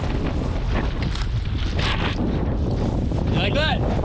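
Wind buffeting the microphone, a steady low rumble. A voice is heard briefly near the end.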